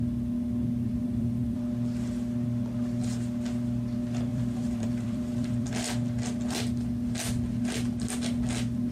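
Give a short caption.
YuXin 9x9x9 cube's plastic layers being turned by hand.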